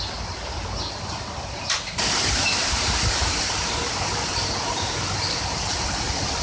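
Steady low rumble and hiss of outdoor background noise, with one sharp knock about two seconds in as an aluminium extension ladder is mounted and climbed.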